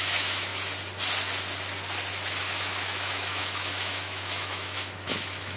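Aluminium foil crinkling and rustling as it is wrapped and pressed around a cooking pot to seal it for steam cooking, over a steady low hum.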